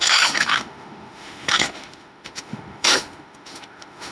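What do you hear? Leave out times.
A few sharp knocks.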